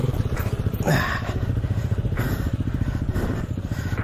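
Enduro dirt bike engine running at low revs over technical ground, with a short louder burst of sound about a second in.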